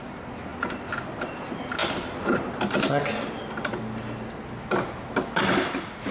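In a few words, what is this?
hammer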